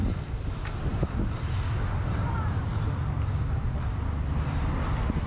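Steady low rumble of wind buffeting the microphone of a camera on a bicycle being ridden along the road.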